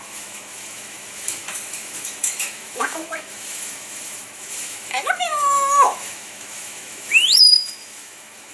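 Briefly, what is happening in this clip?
African grey parrot vocalizing.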